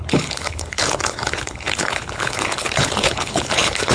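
Clear plastic bag crinkling in a rapid, irregular run of crackles as hands handle it.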